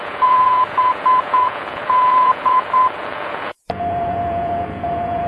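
Radio receiver tuned to a non-directional beacon (NDB): a steady tone keyed in Morse code, long and short elements repeating its identifier over receiver hiss. About three and a half seconds in it cuts to a German time-signal station: a steady lower tone with brief breaks, over hiss.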